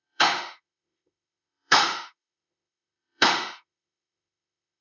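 Wooden clappers struck together three times, about a second and a half apart, each a sharp crack that dies away quickly.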